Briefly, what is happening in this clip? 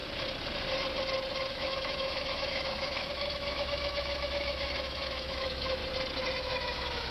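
HPB5000 winch motor whining steadily as it hauls a roughly three-ton pickup on its cable, its pitch sagging slowly under the load. A vehicle engine idles underneath.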